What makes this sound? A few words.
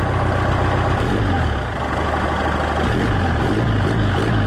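truck engine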